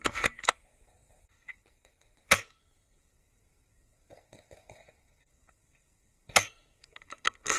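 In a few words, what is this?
airsoft rifle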